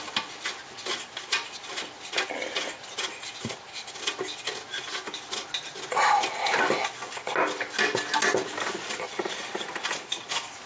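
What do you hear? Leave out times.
Intake manifold of a VW Golf Mk4 2.0L being rocked loose and lifted off the engine by hand: scattered metallic knocks, clinks and scraping.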